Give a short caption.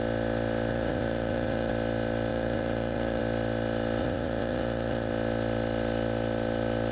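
Portable tire inflator's small air compressor running steadily at a constant pitch, pumping air through a hose into a tire.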